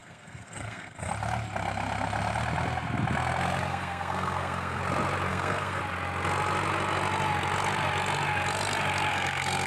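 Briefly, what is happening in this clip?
Ford 6640 tractor's diesel engine working under load as the tractor pushes soil with its front blade and drags a disc harrow.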